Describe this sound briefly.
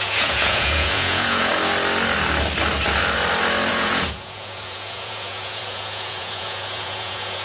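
Ryobi 18V brushless one-handed reciprocating saw ripping lengthwise along a treated pine stud.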